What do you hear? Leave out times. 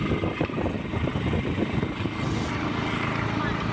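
Motorcycle running along a road with wind buffeting the microphone, heard from the rider's seat.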